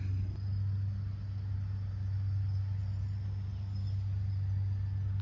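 Steady low rumble, and a faint tap near the end as a putter strikes a golf ball.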